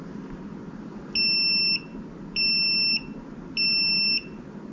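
Klein Tools ET120 combustible gas leak detector beeping its alarm three times, each beep a high steady tone about half a second long. It is a false alarm with no gas nearby, something the owner says it has done randomly before without knowing why.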